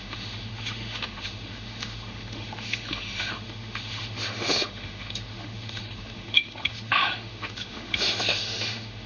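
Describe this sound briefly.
Close-up eating sounds: a person biting, tearing and chewing spicy braised meat, with irregular wet smacks and tearing noises from the mouth over a steady low hum.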